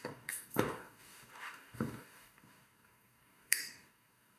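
Diagonal side cutters snipping small pink plastic pieces: a series of about seven sharp clicks, spread out, with quiet between them.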